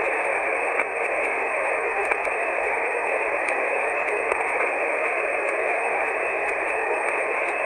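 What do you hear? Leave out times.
Shortwave receiver hiss on an open 20-metre single-sideband voice channel with no station transmitting: steady, narrow band noise with a few faint clicks of static.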